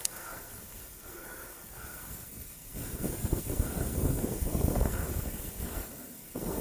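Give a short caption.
Wind rumbling on an outdoor camera microphone with rustling handling noise.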